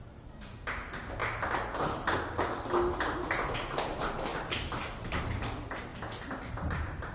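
Scattered hand clapping from a small group, starting about half a second in as many quick, irregular claps.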